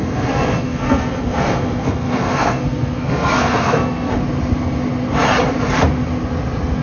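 Metal deep-dish pizza pan and smoker grates scraping and knocking against each other as the pan is slid into the cook chamber, in several short rasping scrapes. A steady low hum runs underneath.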